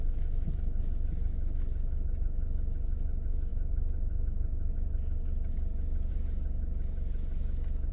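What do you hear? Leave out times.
A car driving slowly, heard from inside the cabin: a steady low engine and road rumble.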